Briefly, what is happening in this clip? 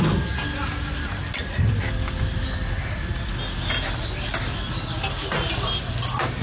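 Dosa sizzling on a hot flat griddle (tawa), a steady hiss broken by frequent sharp clicks and scrapes of a metal spatula on the plate as the dosa is worked and rolled.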